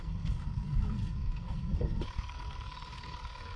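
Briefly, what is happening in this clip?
Wind rumbling on the microphone aboard a small boat.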